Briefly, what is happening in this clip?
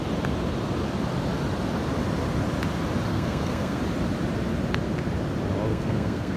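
Ocean surf breaking and washing up a sandy beach: a steady, unbroken rush of waves.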